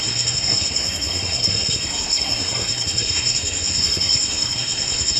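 Crickets chirring steadily at a high pitch in a fast, even pulse, over a faint low rumble.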